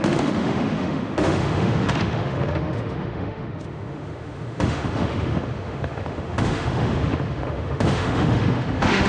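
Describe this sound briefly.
Aerial fireworks display: shells launching and bursting in a rapid, uneven run of bangs.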